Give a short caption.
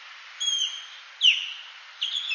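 Osprey calling.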